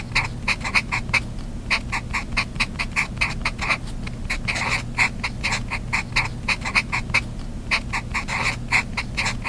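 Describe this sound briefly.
Marker pens writing on paper.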